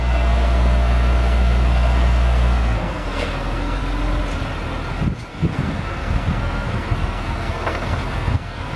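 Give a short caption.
GMC C7500 digger derrick truck's engine running steadily to power the boom hydraulics while the boom is worked.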